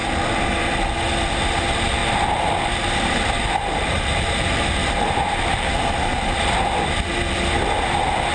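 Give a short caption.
Arctic Cat ZR4000RR snowmobile engine pulling hard on a studded track.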